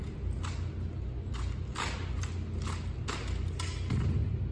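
Drill rifles handled in unison by a squad: about seven sharp, echoing slaps and clacks of hands striking rifle stocks, half a second to a second apart, with a heavier thump about four seconds in. A steady low hum runs underneath.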